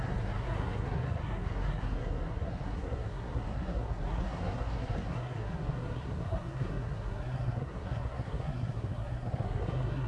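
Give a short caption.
Steady street traffic noise: cars and motorcycles running along a busy road, with faint voices of people in the background.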